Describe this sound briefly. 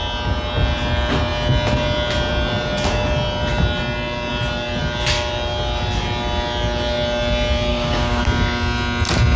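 A steady electrical buzz made of several held tones, running throughout.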